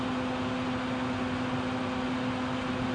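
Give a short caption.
A vacuum running steadily, drawing air through a corrugated hose whose nozzle sits at the entrance of a bald-faced hornet nest to suck up the hornets. It makes a constant hum under an even rush of airflow.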